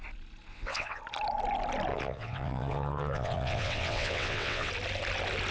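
Outboard motor's propeller churning water, heard from underwater: a dense rush of bubbles and turbulence over a low steady drone that settles in about two seconds in, after a few clicks.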